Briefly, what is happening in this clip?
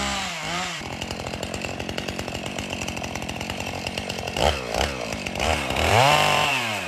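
Husqvarna chainsaw limbing a felled spruce, revving up and dropping back to idle again and again.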